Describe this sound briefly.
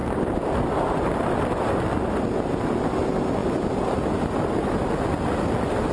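Wind rushing over the microphone of a GoPro carried on a flying FPV Raptor model plane: a steady, rough noise, with a faint steady hum underneath in the later part.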